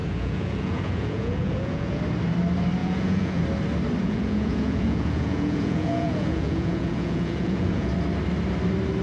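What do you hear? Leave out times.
Sanos S215 bus, heard from inside, with its MAN D2866UH six-cylinder diesel and ZF Ecomat automatic gearbox.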